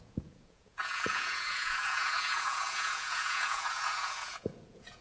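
Aerosol can of whipped cream hissing steadily as it sprays a swirl of cream onto a glass of coffee, for about three and a half seconds. It starts suddenly about half a second in and cuts off near the end, with a few light clicks around it.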